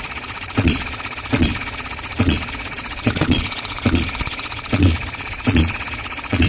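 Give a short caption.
OKMO B01 model hit-and-miss engine, a 3.6 cc water-cooled single-cylinder four-stroke petrol engine, running on its governor.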